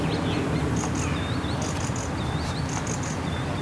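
Birds chirping in short, repeated calls about once a second, over a steady low background noise.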